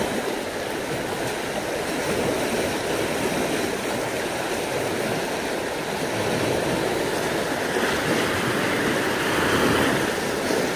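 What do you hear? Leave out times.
Steady rushing of a fast, swollen, muddy river running turbulently past the bank.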